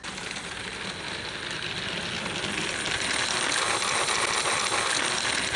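Battery-powered TrackMaster Wing Thomas toy engine running along plastic track: a steady motor whir with the rattle of its wheels on the track. About three seconds in, a burst of clicking and clattering makes it louder for a few seconds.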